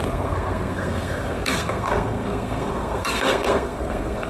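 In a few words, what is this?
ladle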